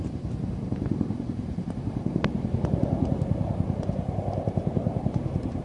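Boeing CH-47 Chinook tandem-rotor helicopter flying overhead, loud, its rotors beating in a fast, steady chop that grows louder partway through.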